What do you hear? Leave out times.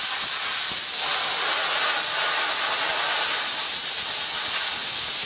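Sodablaster TESI 40 Eco Line soda blaster: compressed air and soda abrasive hissing steadily from the hand nozzle as it blasts a wooden surface. The hiss holds at one level throughout, its tone shifting slightly a few times.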